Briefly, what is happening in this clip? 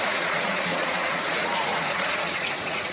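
Steady crowd noise from a hall full of seated schoolchildren, many voices chattering at once.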